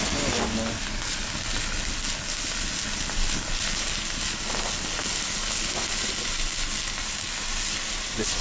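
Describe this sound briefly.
Open wood fire crackling: a steady hiss with scattered sharp pops and snaps.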